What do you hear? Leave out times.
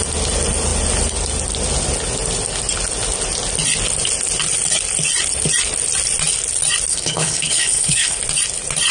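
Garlic and sliced red onion sizzling in a little oil in an aluminium wok, stirred with a metal spatula that scrapes and clinks against the pan.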